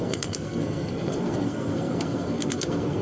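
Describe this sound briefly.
Clusters of quick, light, sharp hammer taps on the hot 5160 high-carbon steel knife tang held in the anvil's hardy hole, bending the tang over, over a steady outdoor background.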